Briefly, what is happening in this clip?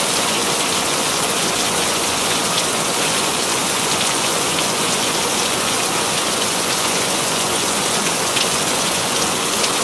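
Steady rain falling, an even hiss with a few sharper drop ticks scattered through it.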